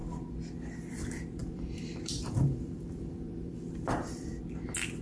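Flarp noise putty being pressed down into its small plastic tub by hand: a few faint clicks and taps and one brief soft low squelch about two and a half seconds in, without a full fart-like noise.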